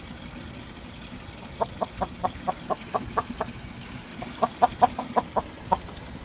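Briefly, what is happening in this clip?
Chickens clucking in three runs of quick, short clucks.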